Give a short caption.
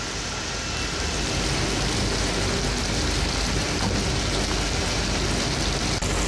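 Thick masala gravy with fried fish pieces simmering in a frying pan, a faint steady sizzling hiss.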